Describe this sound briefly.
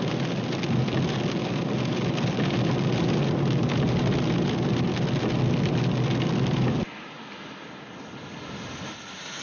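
Heavy rain and small hail, dime to penny size, pelting a car's roof and windshield, heard from inside the car: a steady rain hiss dotted with sharp ticks of stones.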